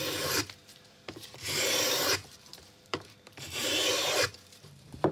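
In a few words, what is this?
hand plane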